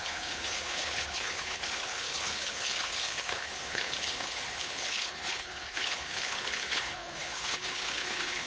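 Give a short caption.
Power-driven sanding mandrel wrapped with belt-sander paper, sanding the torch-burnt surface of hard arbutus wood. A steady motor whine over a rough sanding hiss.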